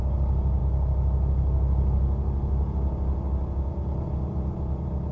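A loud, low droning rumble made of many steady tones layered together, its lowest part starting to flutter and break up about three and a half seconds in.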